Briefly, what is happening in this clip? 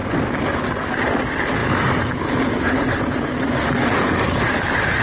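Riding noise from a mountain bike on loose dirt singletrack, picked up by a GoPro Hero9 Black: wind rushing over the camera's microphone, tyres crunching over gravel and scattered rattles and ticks from the bike over bumps.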